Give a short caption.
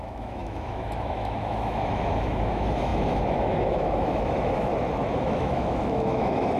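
1974 Honda PC50 moped's 49cc engine running as the bike rolls along, with wind on the microphone. It grows steadily louder.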